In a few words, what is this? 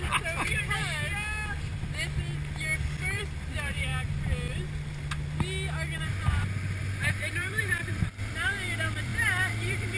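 outboard motor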